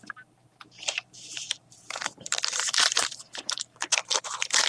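Baseball card pack wrapper being torn open and crinkled by hand: scattered crackles at first, growing into dense crinkling about two seconds in and again near the end.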